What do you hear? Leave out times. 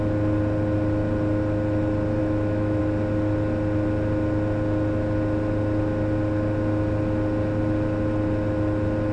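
ARV Super 2 light aircraft's engine and propeller running at steady power in flight, heard from inside the cockpit: a loud, unchanging drone with constant humming tones.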